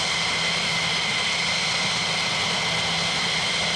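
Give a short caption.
F-15E Strike Eagle's twin jet engines running on the ground, giving a loud, steady turbine whine over a dense rush. Late on, a lower tone slides down in pitch and the sound begins to shift and ripple.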